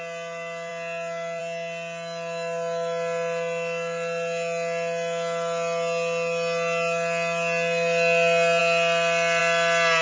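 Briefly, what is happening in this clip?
ACA P-10 rotating outdoor warning siren sounding its test, loud, holding a steady tone that swells and fades slowly as the head turns.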